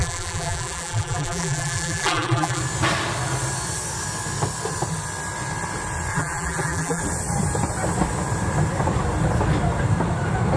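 Steam locomotive passing with a steady hiss of steam, then its passenger coaches rolling by, wheels clicking over the rail joints. There are sharp knocks about two seconds in, twice, and again near the end.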